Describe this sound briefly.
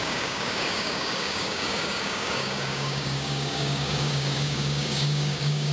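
Jet airliner engines running with a steady roar. Early on a high whine falls slowly in pitch as an Airbus A330-200 moves on the runway.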